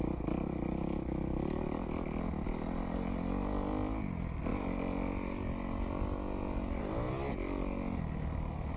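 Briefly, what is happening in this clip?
Kawasaki KX250 dirt bike engine ridden hard.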